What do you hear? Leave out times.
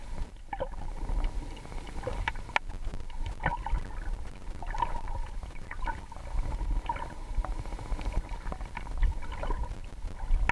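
Underwater sound picked up by a submerged camera: a steady low rumble of water moving around the housing, with scattered clicks and crackles and a faint steady hum.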